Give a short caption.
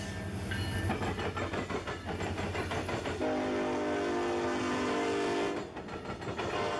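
Union Pacific diesel freight locomotives passing with a deep, steady engine rumble.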